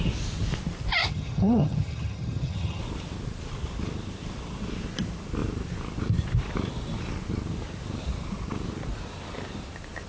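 Cat purring softly while rubbing its chin and face against a silicone rubber brush close to the microphone. Just over half a second in there is a brief high squeak sliding downward and then a short low sound, and a few soft clicks come around four and a half and six seconds in.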